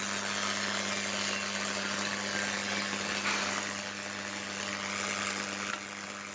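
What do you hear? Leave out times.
A failed motor run capacitor on mains power, hissing steadily as it burns out and vents thick smoke, over a steady electrical hum.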